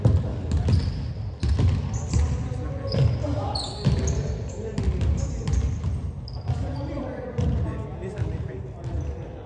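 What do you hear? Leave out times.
Basketball bouncing on a hardwood gym floor, with players' voices calling out, echoing in a large gym.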